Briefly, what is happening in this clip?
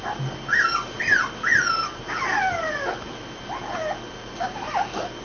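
Four-week-old Berger des Pyrénées (Pyrenean Shepherd) puppies whining.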